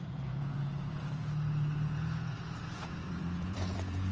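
Steady low mechanical hum, like an engine idling.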